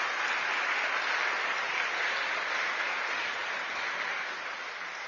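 Congregation applauding, a steady clapping that eases off toward the end.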